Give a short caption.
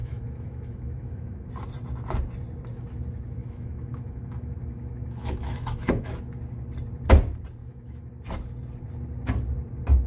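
Kitchen knife scraping, rubbing and tapping against a fish and a cutting board as a humpback red snapper is cleaned and cut, with irregular taps and a few louder knocks. A steady low hum runs underneath.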